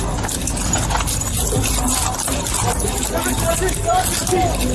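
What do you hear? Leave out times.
Police body-camera audio during a foot chase.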